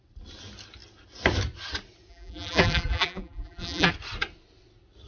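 Chef's knife slicing through raw beef and scraping on the cutting board, in three main strokes about a second or so apart, with fainter scrapes between.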